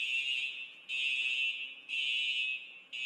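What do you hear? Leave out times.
Fire alarm horn strobes sounding in alarm during a fire alarm test: loud, high-pitched horn blasts going on and off, mostly short with a few longer ones.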